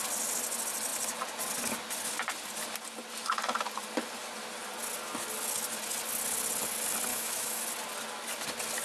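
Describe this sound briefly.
Abrasive pad scrubbed by hand over the metal housing of a vintage Porter-Cable BB10 belt sander, a steady rasping scrub with a few sharp knocks as the pad or hand catches the casing.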